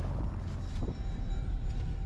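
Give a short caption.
Jeep Grand Cherokee's engine running, a steady low rumble with a faint steady whine above it.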